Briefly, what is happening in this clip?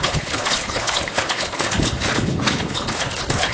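Vintage Lister stationary engines running, a steady clatter of rapid, even beats from the engines and their valve gear.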